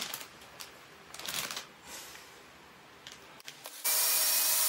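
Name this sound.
vacuum cleaner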